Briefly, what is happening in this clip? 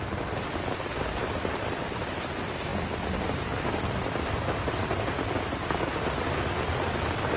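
Tropical summer rain falling steadily on the forest and ground.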